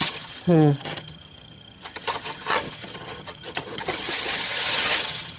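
Plastic wrapping crinkling and rustling as it is pulled away from a statue, with a few sharp crackles; the rustling swells about four seconds in.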